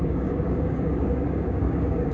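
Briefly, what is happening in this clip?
Steady cabin noise of an Airbus A321 in cruise, heard inside the cabin: a constant low drone of jet engines and air rushing past the fuselage.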